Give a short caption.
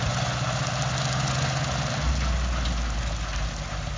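International 300 Utility tractor's four-cylinder engine running steadily under load while it pulls a rotary mower through tall grass.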